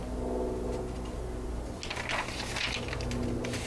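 Magazine pages turned by hand: a short rustle of paper about halfway through, over a faint steady low hum.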